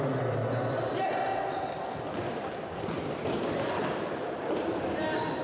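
Futsal play in an echoing sports hall: a din of voices calling, with the ball thudding as it is kicked and bounced on the wooden floor, the strikes coming more often in the second half.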